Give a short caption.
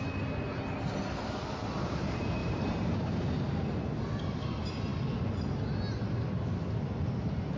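Loud, steady din inside an indoor amusement park: a low rumble from rides and machinery under a wash of crowd voices.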